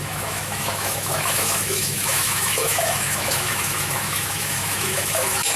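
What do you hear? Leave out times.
Soapy water draining out of a ceramic washbasin.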